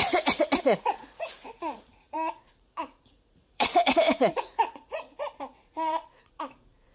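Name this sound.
baby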